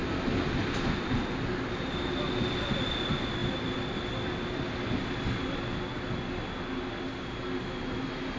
竹南火車站, Zhunan Township - in the station platform
in the station platform, Station information broadcast, The train passes by
Miaoli County, Taiwan, 9 March 2017